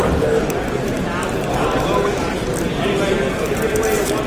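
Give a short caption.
Indistinct background chatter of voices in a large hall, with light clicks and rustles of trading cards and foil pack wrappers being handled.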